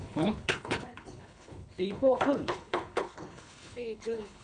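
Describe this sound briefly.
Metal mixing hoe knocking and scraping in a tub of wet sand-and-cement render mix.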